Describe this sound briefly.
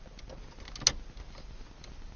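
Scattered sharp clicks, taps and light scrapes of hands handling a car stereo head unit and the plastic dashboard, over a low steady hum.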